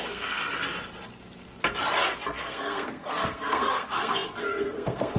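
Flat metal spoon stirring and scraping a flour-and-oil roux around an aluminium pot, over and over, with a short lull about a second in.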